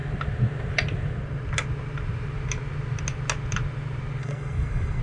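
Scattered sharp metal clicks and clinks of a socket wrench being fitted onto a spin-on oil filter, irregularly spaced, the loudest right at the start and a quick cluster of three past the middle. A steady low hum from a swamp cooler runs underneath.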